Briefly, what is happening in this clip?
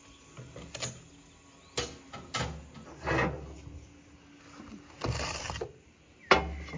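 Metal baking tray handled and slid into a wood-burning stove's oven: scattered knocks and clanks of metal on metal.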